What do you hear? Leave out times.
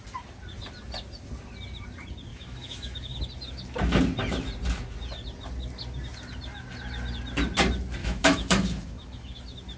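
Chickens in a pen clucking, with rapid high-pitched peeping from young birds through much of the time. Several loud bursts of wing flapping break in.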